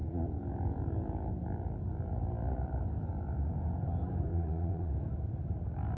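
Quad (ATV) engines running and revving on a dirt track, the pitch climbing and dropping as the throttle is worked, over a steady low rumble.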